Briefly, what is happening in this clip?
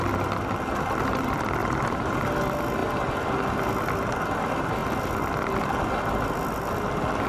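Heartway Vita Monster S12X off-road mobility scooter driving steadily along a gravel road: continuous tyre noise on the gravel with scattered small clicks, and wind on the low-mounted camera's microphone.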